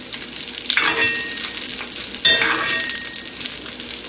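Salmon fillet frying in butter and oil in a cast iron skillet: a steady sizzle with crackling pops. A utensil clinks against the pan twice, about half a second in and again, louder, a second and a half later.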